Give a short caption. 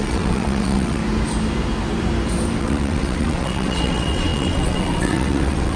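Steady low rumble of outdoor noise, with a few faint tones drifting through it.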